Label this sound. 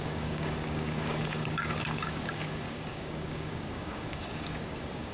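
campfire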